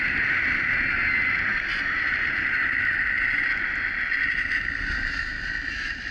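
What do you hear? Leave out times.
Zip-line trolley pulleys running fast along the steel cable, a steady high whir with wind rushing over the microphone.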